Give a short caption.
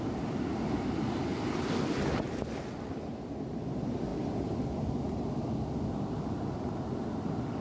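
Ocean surf breaking and foaming water washing over a rocky shore: a steady, loud rush.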